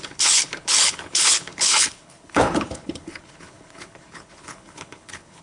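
Hand socket ratchet clicking in quick back-strokes, about two a second, as it undoes a bolt on a car seat's track. A louder knock follows a little before halfway, then lighter clicks and rattles.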